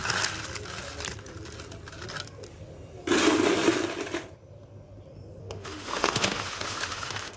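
Ice cubes rattling as a plastic scoop digs into ice and tips it into plastic cups. There are three bursts, each about a second long and roughly three seconds apart.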